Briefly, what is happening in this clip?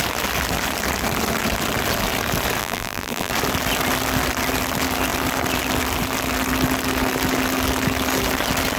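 Steady rain falling, with many separate drop hits, and a few short bird chirps now and then.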